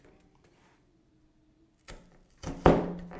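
A hand hole punch pressed through doubled-over cardboard: quiet handling at first, then a couple of small knocks and one loud, sharp thunk about two and a half seconds in as it cuts through.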